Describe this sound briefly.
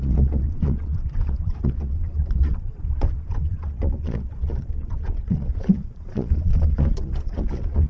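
Wind buffeting the microphone on a small wooden sailing dinghy under way, with water slapping and splashing against the hull over and over.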